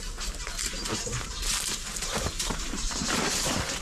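A climber's shoes and hands scuffing and tapping on the rock of a steep boulder, with a couple of short hissing breaths of effort.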